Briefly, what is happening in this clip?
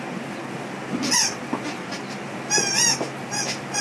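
A rubber squeaky dog toy being chewed by a Labradoodle puppy, squeaking in quick runs of short squeaks at irregular intervals.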